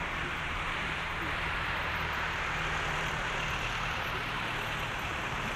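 Boeing 787-8 jet engines, Rolls-Royce Trent 1000 turbofans, at takeoff thrust during the takeoff roll: a loud, steady rushing roar over a low rumble.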